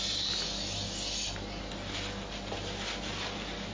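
Global kitchen knife's steel blade grinding across a whetstone: a steady rasping hiss that stops about one and a half seconds in. Faint rustles and light clicks follow.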